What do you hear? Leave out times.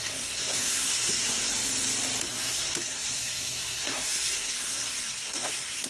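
Sliced vegetables and pork stir-frying in a hot nonstick wok: a steady sizzle, with irregular clicks and scrapes of a metal spatula against the pan as it stirs.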